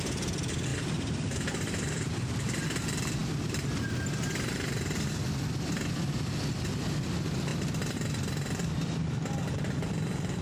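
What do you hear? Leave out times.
Steady low rumble of many motorcycle and car engines running in traffic at a railway level crossing.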